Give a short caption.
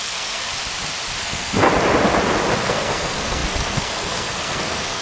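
Thunderstorm with steady rain hiss.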